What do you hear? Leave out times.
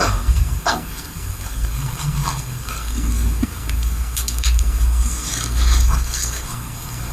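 Paper rustling and handling as a homemade tissue face mask with rubber-band ear loops is held and stretched. A few sharp clicks are heard.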